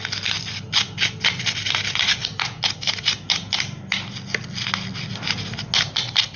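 Cotton swab scrubbed hard inside the plastic battery compartment of an RC toy, a rapid run of scratchy rubbing strokes. It is cleaning out the seats of the damaged battery terminals. The scrubbing stops shortly before the end, followed by one sharp click.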